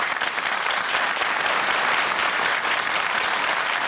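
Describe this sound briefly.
Studio audience applauding steadily.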